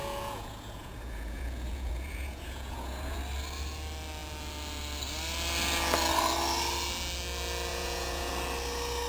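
Electric RC foam plane's geared HIMAX brushless motor and propeller whining in flight. The pitch drops about half a second in, then glides up and is loudest around five and a half to six and a half seconds in before holding steady.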